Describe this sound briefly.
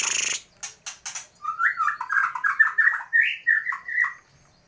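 White-rumped shama singing in its cage.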